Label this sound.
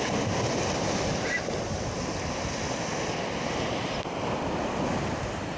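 ocean waves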